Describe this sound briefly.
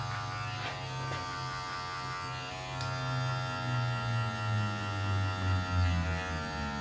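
Adjustable-blade electric hair clippers buzzing faintly and steadily as they cut and blend a skin fade.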